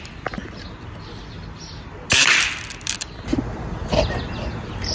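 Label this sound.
BB gun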